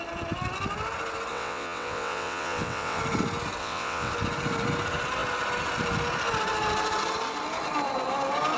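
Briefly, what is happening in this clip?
A 1/10-scale RC crawler's electric motor and gearbox whining, the pitch rising and falling as the throttle is worked.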